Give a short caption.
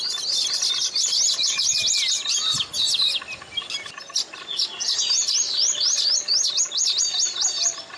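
Baya weavers chattering: rapid runs of high, buzzy chirps repeated again and again.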